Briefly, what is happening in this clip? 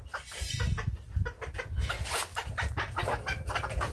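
Chickens clucking and squawking.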